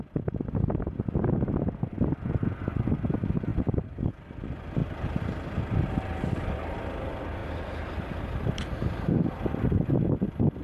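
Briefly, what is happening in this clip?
Wind buffeting the microphone in uneven gusts, over the steady drone of a distant police helicopter in flight.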